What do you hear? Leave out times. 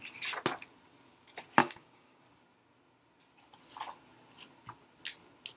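A hardcover picture book being handled and opened: paper rustling as pages are turned, with scattered taps and knocks of the book against hands and surfaces.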